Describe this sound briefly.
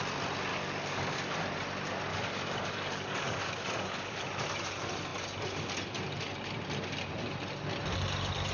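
Old tractor engine running at a steady speed, driving a New Holland wire-tie square baler through its PTO shaft as it picks up and bales hay.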